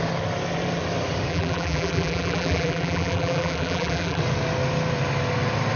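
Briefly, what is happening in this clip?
Several demolition derby cars' engines running and revving together, a loud continuous din.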